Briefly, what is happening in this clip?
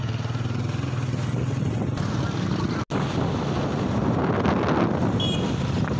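Motorcycle engine running steadily with road noise while riding.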